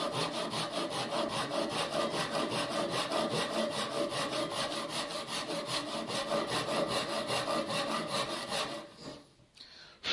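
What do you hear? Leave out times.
Japanese ryoba pull saw cross-cutting a pine 2x4.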